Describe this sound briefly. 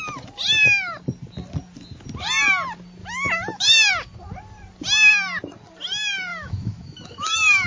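Kitten meowing over and over.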